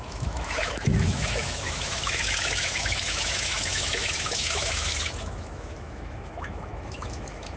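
Water spraying from a garden hose nozzle into a water-filled metal stock tank: a steady splashing hiss. There is a dull thump about a second in. The spray cuts off suddenly a little past five seconds in, leaving a few faint drips.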